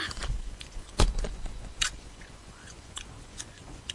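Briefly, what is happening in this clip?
A brief high-pitched vocal squeal from a girl.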